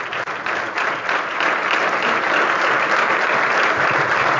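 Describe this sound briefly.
Audience applauding.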